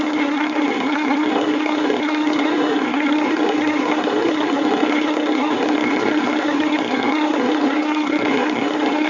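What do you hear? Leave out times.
Film projector running: a steady mechanical whir with a strong, unchanging hum.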